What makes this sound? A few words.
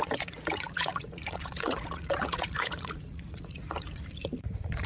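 water splashing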